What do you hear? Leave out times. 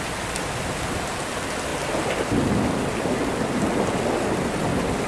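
Steady rain with deep rolling thunder.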